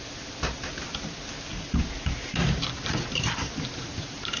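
Small clicks and taps of a precision flat-blade screwdriver prying at the rubber plug on the hub of a plastic computer case fan, to get at its dry sleeve bearing. There are about half a dozen separate clicks, the sharpest a little past halfway.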